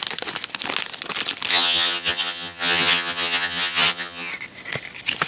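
Clear plastic wrapper crinkling in the hands as it is opened and the paper booklet inside is pulled out: a dense, irregular crackle.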